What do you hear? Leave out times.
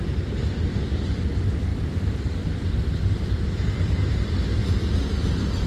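Double-stack container train's loaded well cars rolling past: a steady low rumble of steel wheels on the rails.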